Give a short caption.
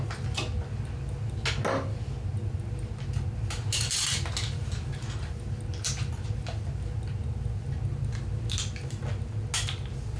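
Light, scattered clicks and clinks of small kitchen utensils and containers as edible glitter is sprinkled over cookies.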